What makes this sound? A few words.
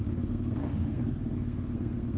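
motorcycle engine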